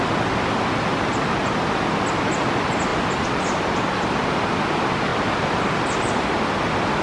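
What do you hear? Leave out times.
A steady, even hiss of outdoor background noise.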